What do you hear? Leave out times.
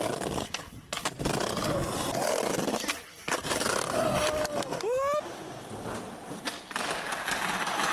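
Skateboard wheels rolling over pavement and tiles, broken by sharp cracks of tail pops, board clacks and landings over several tricks.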